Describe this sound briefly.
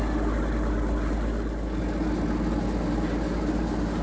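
Riverboat engine running steadily underway, a low drone with steady tones.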